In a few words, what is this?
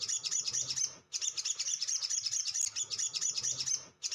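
sunbird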